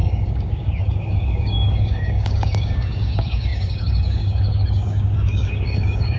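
A wild turkey tom gobbling faintly, with songbirds chirping over a steady low rumble.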